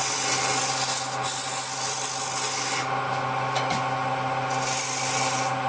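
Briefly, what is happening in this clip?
A wood lathe running with a steady motor hum while a gouge cuts a spinning wooden blank, shaving off wood with a scraping, rasping sound.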